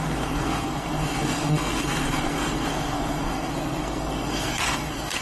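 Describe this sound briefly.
A swarm of giant honey bees buzzing around their open comb, a steady low hum.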